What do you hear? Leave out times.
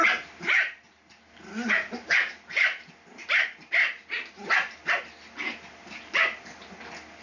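Shih Tzus play-fighting.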